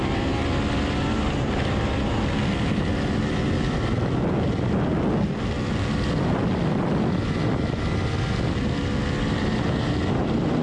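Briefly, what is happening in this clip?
Onboard sound of a racing motorcycle's engine under hard acceleration, over steady wind rush. Its pitch climbs through each gear and drops away as the bike slows for corners.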